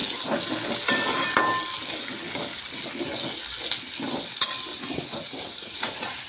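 Whole shallots and garlic cloves sizzling in hot oil in a deep pan, stirred with a steel ladle that scrapes and clinks against the pan at irregular moments, once sharply about four and a half seconds in.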